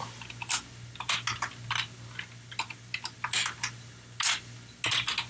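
Typing on a computer keyboard: scattered, irregular keystroke clicks with short pauses between them, a few louder presses in the middle and a quick run of keys near the end.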